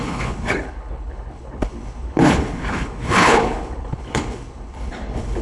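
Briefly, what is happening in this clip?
A hand smoothing tool swept repeatedly across freshly pasted heavy screen-printed wallpaper to press it onto the wall.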